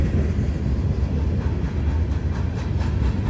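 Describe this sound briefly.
Freight cars of a Norfolk Southern train rolling past with a steady, heavy rumble of steel wheels on rail.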